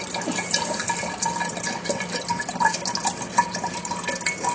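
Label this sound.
dripping water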